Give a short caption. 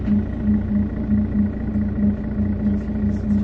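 Diesel engine of a Setra S415 NF low-floor bus idling steadily at an even pitch, with a low pulsing hum.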